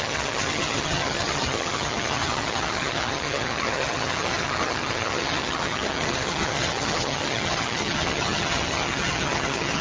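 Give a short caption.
Shallow, fast-flowing river rushing over stones, a steady, even rush of water.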